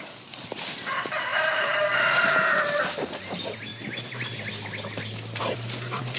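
A dog rustling and pushing through a pile of cut tree branches, with scattered twig snaps and leaf rustles. About half a second in, a drawn-out animal call sounds for around two seconds, the loudest thing heard, and a low steady hum comes in around the middle.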